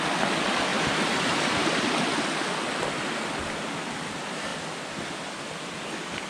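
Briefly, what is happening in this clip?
Rushing water.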